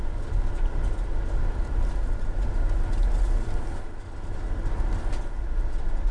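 Motorhome engine and road noise heard from inside the cab while driving, a steady low rumble.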